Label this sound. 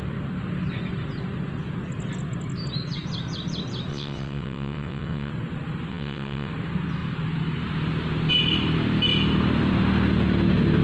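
engine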